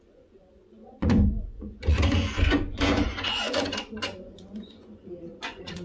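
A sudden knock about a second in, then rattling and clattering as a wooden door is opened, followed by a string of light clicks.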